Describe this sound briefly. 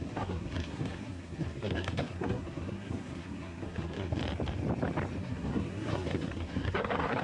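Wind buffeting a small action camera's microphone as a mountain bike rolls fast over a dirt trail, with the rumble of tyres and frequent short clicks and rattles from the bike over bumps.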